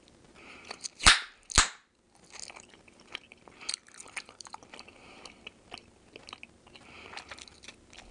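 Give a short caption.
Bubble gum chewed close to the microphone with soft wet smacking, broken by sharp gum pops.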